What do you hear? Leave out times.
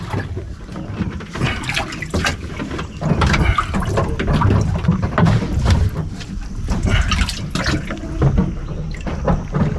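Water sloshing and splashing aboard a bass boat, with irregular knocks and clatter of handling.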